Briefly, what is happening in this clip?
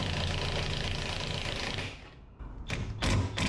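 A pinch bolt at a car's ball joint being worked out.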